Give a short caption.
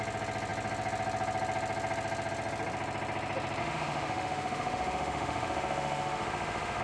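Four-stroke diesel engine running steadily on a test bed, with a fast, even beat from its firing strokes and a steady hum.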